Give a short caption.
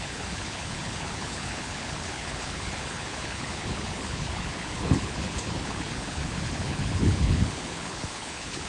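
Heavy rain pouring steadily. A few brief low thumps stand out.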